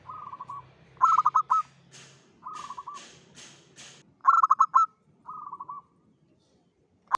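Zebra dove (perkutut) cooing: repeated short phrases of rapid rolling coos, some louder and some softer. Short hissy bursts fall between the phrases, and there is a single sharp click near the end.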